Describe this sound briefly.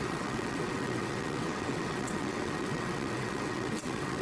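Snyder General GUA gas furnace running and firing: a steady blower and burner noise with a thin, steady high whine.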